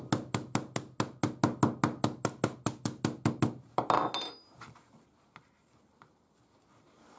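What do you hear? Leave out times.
Metal meat mallet pounding a veal fillet on a plastic cutting board to flatten and tenderize it.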